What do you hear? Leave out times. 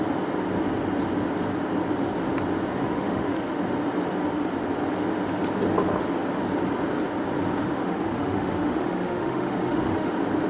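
Steady, unchanging background hum with a hiss, with no distinct events.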